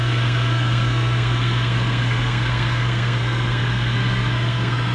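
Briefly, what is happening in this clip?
Henkelman Boxer 52 chamber vacuum packing machine's pump running with a steady hum as it draws the chamber down to 99% vacuum.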